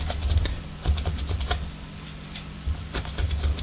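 Fingernail scratching dried Posca paint-marker lines off a glass jar, a run of small quick clicks and scrapes with low bumps from the jar being handled; the paint is coming off easily.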